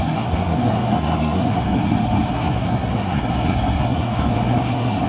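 Steady rush of water pouring down the face of a concrete dam into the river, with a steady low hum underneath.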